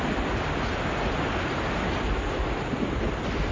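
Violent tornado winds blowing over a camcorder's microphone: a steady, loud rushing noise with low buffeting rumble from the wind striking the mic.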